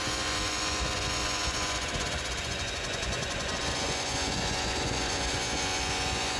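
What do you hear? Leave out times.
Small motorized-bicycle engine running at speed.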